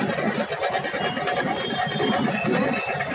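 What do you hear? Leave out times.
A riverboat's engine running steadily.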